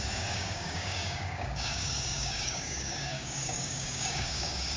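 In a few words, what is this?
flame jet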